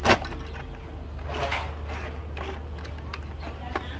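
Plastic handling sounds from a portable radio's battery compartment as the battery is worked: a sharp click about a third of a second in, rubbing and rattling in the middle, and a couple more clicks near the end. A steady low hum sits underneath.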